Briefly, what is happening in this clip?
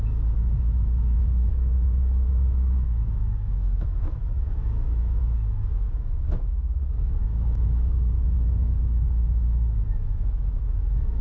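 Steady low rumble of wind on a vehicle-mounted camera and a motor running as it rides along a street, with the pitch gliding slightly as it speeds up and slows.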